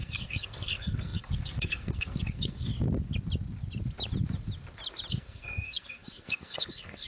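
Young chickens peeping in many short, high chirps, several a second, as they crowd and peck at bread held in a hand. A loud, deep rumbling noise with a few sharp knocks runs underneath.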